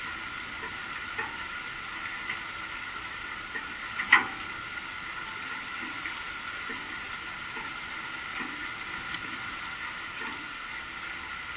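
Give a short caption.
Light summer rain falling steadily, with scattered sharp taps of drops striking a surface close to the microphone.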